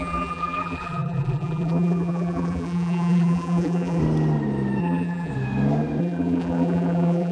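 Fire engine's mechanical Q siren winding down, its pitch falling slowly and steadily, over the running engines of the truck and the surrounding traffic, whose pitch steps up and down as they pull away.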